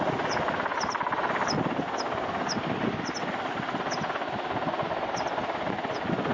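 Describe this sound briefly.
Sikorsky S-92 helicopter lifting off into a hover and climbing.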